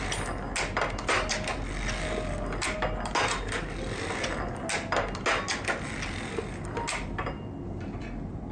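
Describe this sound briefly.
Harrison semi-automatic circular sock knitting machine being hand-cranked back and forth for a heel, its needles and cams clicking and clattering.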